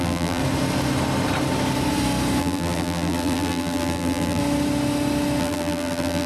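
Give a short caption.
Compact crawler excavator's diesel engine running steadily, with a higher whining tone from the hydraulics that shifts as the boom and bucket are raised and lowered.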